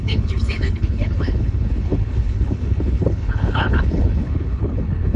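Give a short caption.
Vehicle engine and road noise heard inside the cab while driving, a steady low rumble with some wind buffeting.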